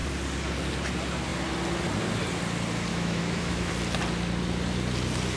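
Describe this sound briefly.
BMW M cars driving out past one after another.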